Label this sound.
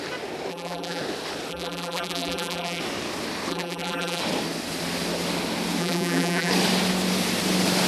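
boat engine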